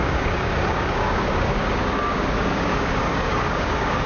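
Tractor engines running as a modern Case IH tractor drives past, followed closely by a small vintage red tractor.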